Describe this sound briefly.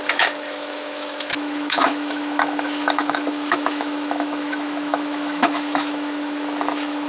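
A handheld electric power tool runs with a high-pitched motor whine in three bursts, its pitch dipping briefly as it bites into the wood. Between the bursts and after the last one, a steady low hum carries on.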